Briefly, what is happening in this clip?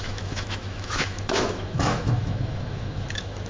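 A few sharp clicks and knocks, with a rustle before them, as the motorcycle's front wheel is turned by hand, over a steady low hum.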